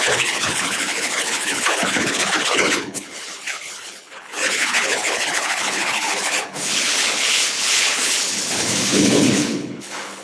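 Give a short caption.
Hand block sanding of filler on a car's steel body panel with a long sanding block: a steady back-and-forth rasping.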